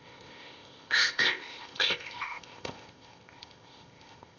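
A nearly four-month-old baby making brief vocal sounds: a short high squeaky coo about a second in, then softer grunts around two seconds, with a couple of sharp little clicks.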